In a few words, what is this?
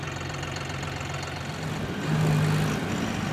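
tractor engine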